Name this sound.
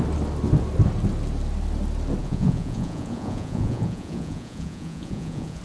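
thunderstorm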